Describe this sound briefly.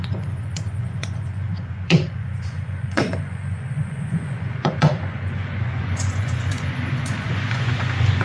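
Clamps clicking and knocking against a wooden block and the tabletop as they are taken off, set on and adjusted: scattered sharp clicks.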